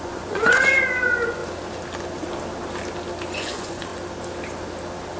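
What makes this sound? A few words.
cat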